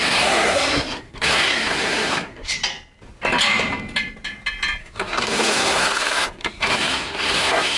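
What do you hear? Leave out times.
DeWalt cordless driver running bolts out in repeated short bursts, mixed with clinks and knocks of bolts and parts being handled as a foam mock-up engine's cylinder head and block are taken off.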